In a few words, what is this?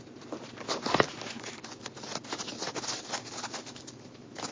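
plastic wrap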